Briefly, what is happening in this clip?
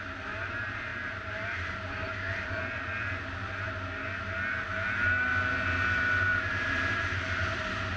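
Snowmobile engine running at speed across snow, heard from the rider's seat, with a high whine over it.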